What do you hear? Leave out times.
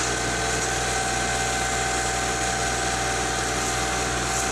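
Kubota L3901 tractor's three-cylinder diesel engine running steadily under load while its backhoe digs a trench.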